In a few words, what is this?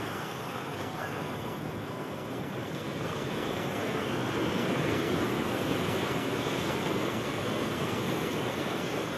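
surf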